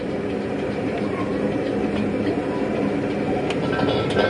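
Gas wok burner running with a steady rushing noise, with a few sharp metal clinks of the wok near the end.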